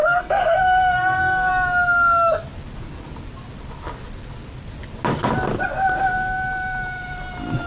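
A rooster crowing twice, each crow a long held call of about two seconds that drops off at its end. Between the crows, a few sharp clicks from pliers on a metal terminal, the loudest sounds.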